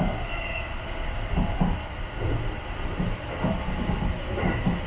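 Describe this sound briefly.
Sunrise Express sleeper train (285 series electric train) running at speed, heard from inside the car.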